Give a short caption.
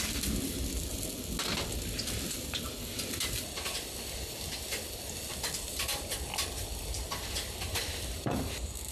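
Small camp heater burning with a low steady rumble, under scattered clinks and taps of glass and utensils on the table.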